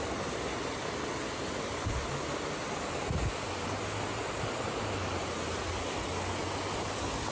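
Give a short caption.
Steady rush of water pouring over a dam spillway.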